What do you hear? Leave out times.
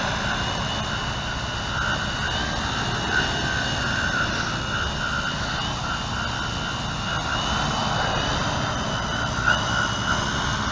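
Large quadcopter with RCTimer 5010 360kv motors and 17-inch propellers in flight: a faint, steady whine that wavers slightly in pitch as it is steered, over a low rumble of wind on the microphone.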